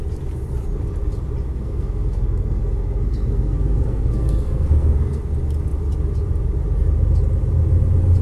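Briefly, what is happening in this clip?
Steady low rumble of a Jeep driving along a road, heard from inside the cabin: engine and tyre noise.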